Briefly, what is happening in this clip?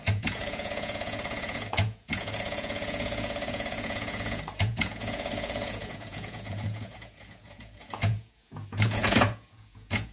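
Sewing machine stitching through layered fabric, running in long steady stretches with brief stops as the work is turned.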